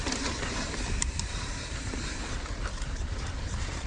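Mountain bike riding fast down a rough trail: heavy wind noise on the microphone, with the bike rattling and a few sharp knocks, the clearest about a second in.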